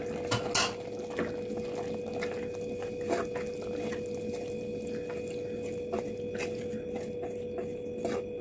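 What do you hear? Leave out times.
Wooden spoon stirring a thick sauce and pasta in a clay pot: scattered soft scrapes and clicks.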